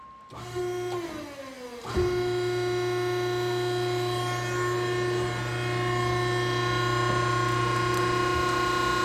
Soundscapes > Indoors
recorded the baler with my iPhone again at work. Who knows, maybe I'll do a 5th.
crushing, cardboard, mechanical, machinery, industrial, crush, factory, machine, box, machiner, baler